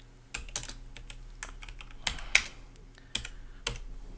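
Typing on a computer keyboard: irregular key clicks at an uneven pace, one stroke louder than the rest about two and a half seconds in.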